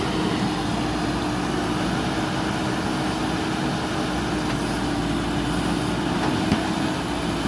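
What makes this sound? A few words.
backhoe engine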